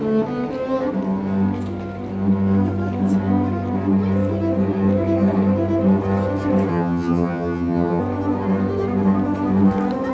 Gent, België - Street cellist
Sint-Baafsplein. A good cello player. That's a good-lookin' city right there Ghent !